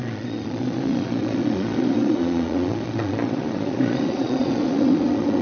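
Wolf Gourmet blender motor, its base opened up with no jar fitted, running on its automatic Smoothie program: a steady motor whir that grows gradually louder as the program raises the speed. A click just after the start.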